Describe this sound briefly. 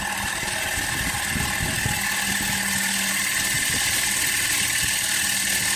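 Steel tool working the inside of a wooden bowl spinning on a powered lathe: a steady, high scraping noise over the hum of the lathe.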